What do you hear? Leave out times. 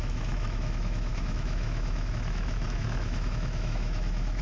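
Mariner outboard motor idling steadily, a low, even rumble.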